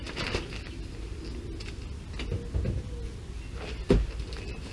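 Plastic building membrane being handled and pressed against a timber stud frame: rustling with a few sharp knocks, the loudest about four seconds in.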